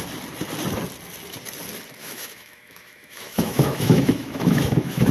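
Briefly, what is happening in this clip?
Gloved hands rummaging through a cardboard box of plastic bags, cellophane and papers: crinkling plastic and rustling paper with soft knocks of items shifting.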